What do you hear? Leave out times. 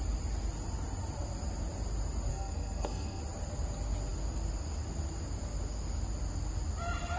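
Steady high-pitched insect drone over faint background noise.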